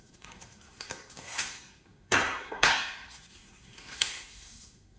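Paper envelope being slit open with a thin metal letter opener: a run of short tearing strokes, the two loudest about halfway through, then a sharp snap of paper near the end.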